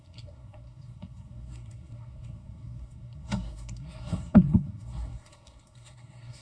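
Mice moving about, with faint scratching and pattering and a short run of four bumps about halfway through, one much louder than the rest.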